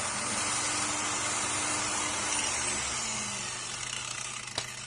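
Angle grinder mounted over a small lathe, its disc grinding the spiral flight of a metal extruder screw as the chuck turns. About halfway through the machines are switched off: the high whine falls in pitch and the sound fades as they spin down. One sharp click about five seconds in.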